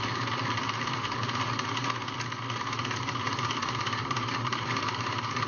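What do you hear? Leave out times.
1920s Wade bench lathe running steadily under power, its belt drive and old electric motor making a constant mechanical whir with a steady tone, while the tool cuts a spinning wooden workpiece.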